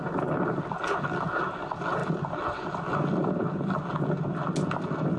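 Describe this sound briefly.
Steady wind noise buffeting a camcorder microphone, played back through a TV speaker, with a few faint clicks.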